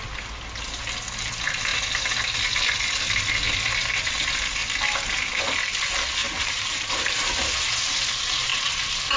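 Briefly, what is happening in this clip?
Chunks of meat and freshly cut onion sizzling in hot oil in a steel pot.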